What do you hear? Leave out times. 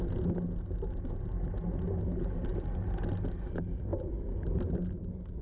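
Cyclocross bike ridden off-road: steady rumble and wind buffeting on the microphone, broken by frequent knocks and rattles as the bike runs over rough ground.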